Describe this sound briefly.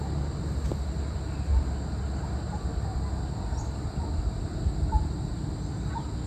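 Outdoor ambience at dusk: a steady low rumble.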